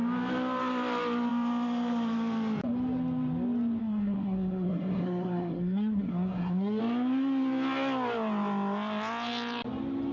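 Off-road race UTV engines revving hard, the pitch climbing and dropping as they accelerate and lift off. There are abrupt jumps in the engine note about two and a half seconds in and near the end.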